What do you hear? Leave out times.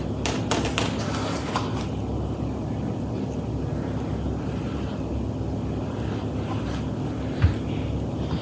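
Scattered light clicks and knocks from handling and movement, clustered in the first two-thirds, over a steady low hum.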